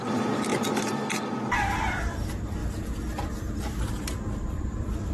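A domestic cat meows once, a short bending call about one and a half seconds in, over faint room tone. A few light clicks come just before it.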